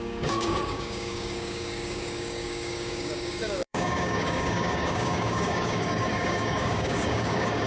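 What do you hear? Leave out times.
Hydraulic metal briquetting press and its power unit running: a steady mechanical drone with a hum of several tones and a few sharp clinks.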